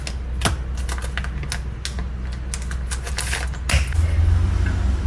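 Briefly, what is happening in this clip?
Kitchen handling sounds.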